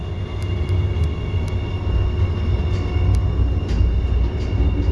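Cable-hauled funicular car rolling along its track, heard from inside the car: a steady low rumble with a faint high whine and a few light clicks.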